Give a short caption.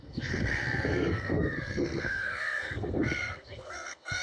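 Gulls calling.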